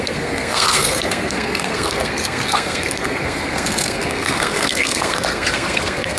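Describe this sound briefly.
Shallow river water running steadily over pebbles.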